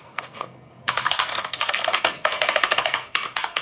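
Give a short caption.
Fuhlen G610 60% mechanical keyboard with Cherry MX Brown tactile switches being typed on fast, in bursts of rapid keystrokes with short pauses between them.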